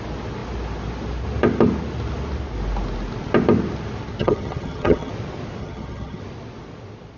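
Push buttons on an AvMap EngiBOX engine monitor clicking as they are pressed: four presses, most heard as a quick double click, over a low steady hum.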